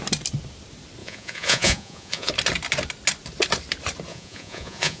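Aluminium Trangia cook-set parts clinking and knocking together as they are handled: scattered light clicks, with the loudest clatter about one and a half seconds in, followed by a brief ring, and another cluster of clicks near the end.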